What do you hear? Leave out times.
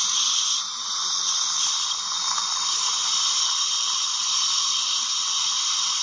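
Dental suction tip in the mouth drawing air and saliva with a steady hiss.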